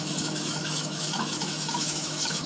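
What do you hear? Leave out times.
A wire balloon whisk beating egg yolks and sugar in a stainless steel bowl.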